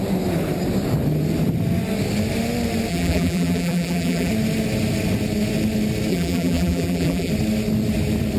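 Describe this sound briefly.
DJI F550 hexacopter's brushless motors and propellers humming steadily in flight, heard close up from a camera on the frame with wind noise. The pitch of the hum dips and rises slightly as the throttle changes.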